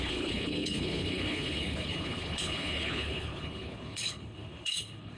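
Spoons clinking against plates as food is dished out: about four separate clinks, the loudest near the end.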